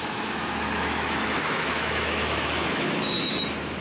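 Road traffic and vehicle engine noise heard while moving along a street, swelling to its loudest about two seconds in and easing off near the end, with a brief high tone shortly before it fades.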